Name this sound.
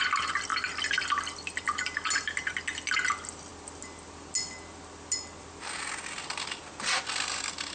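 scissors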